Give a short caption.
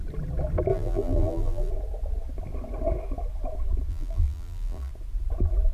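Muffled underwater noise picked up by a camera inside its waterproof housing.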